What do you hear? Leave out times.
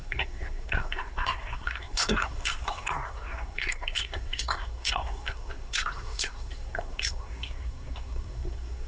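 Close-up wet chewing of soft fruit jelly: many small smacks, squishes and mouth clicks at an uneven pace, over a low steady hum.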